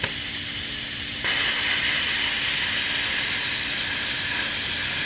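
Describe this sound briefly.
Air plasma cutter cutting steel sheet.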